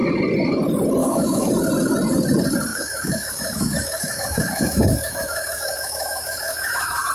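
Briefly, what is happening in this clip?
Fire engine running close by, a dense mechanical rattle.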